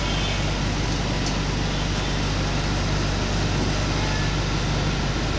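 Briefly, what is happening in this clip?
Steady engine-like rumble of traffic.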